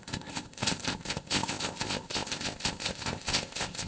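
Small audience applauding: a dense, irregular patter of individual hand claps that starts suddenly and is cut off abruptly.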